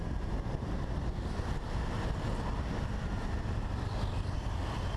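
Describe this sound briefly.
Motorcycle riding through dense night traffic, heard from the bike: a steady rumble of engine and road noise with other vehicles around, and a faint engine note that slowly rises and falls in pitch.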